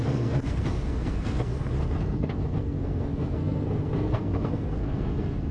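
Steady low rumble of noise inside a small light aircraft's cockpit in flight, with faint ticking through it.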